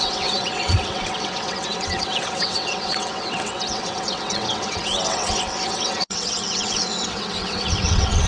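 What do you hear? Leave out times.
Many songbirds singing at once, a dense, unbroken chorus of chirps and trills, over a steady low hum.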